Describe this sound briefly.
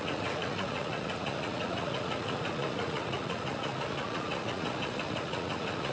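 Truck engine idling steadily nearby, a fast, even clatter over a low hum that does not change.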